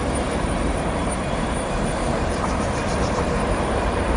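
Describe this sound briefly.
Passenger train hauled by an electric locomotive approaching: a steady low rumble of wheels on rail that grows slowly louder as it nears.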